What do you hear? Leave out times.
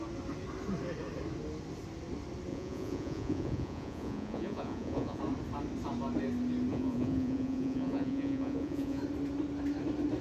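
Fujikyu Railway electric train heard from inside the car while running: a steady rumble of wheels on rail, with a motor whine whose pitch rises slowly as the train gathers speed.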